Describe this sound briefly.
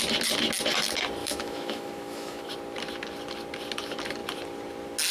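A hand ratchet driver clicking as it turns screws out of a metal drill body. It goes in several runs of rapid clicks with short pauses between them.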